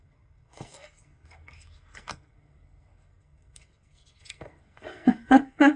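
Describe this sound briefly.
Tarot cards being handled.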